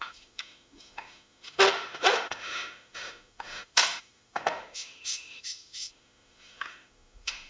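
Irregular scraping strokes of a hand tool filing a clamped stack of metal plates, loudest about one and a half seconds in, with a brief thin squeal midway.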